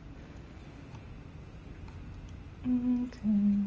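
A woman hums two short steady notes near the end, the second lower than the first. Before them there is only faint room tone with a few light ticks.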